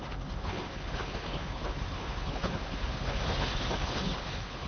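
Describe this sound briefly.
Sennebogen scrap-handling machine's diesel engine and hydraulics running steadily while its orange-peel grapple bites into a bin of scrap iron.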